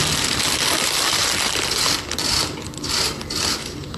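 Cellophane wrapping of a large flower bouquet crinkling as the bouquet is handed over and held, dense for about the first two seconds, then in shorter patches.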